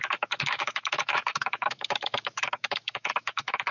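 Fast typing on a computer keyboard: a quick, uneven run of key clicks, about eight a second.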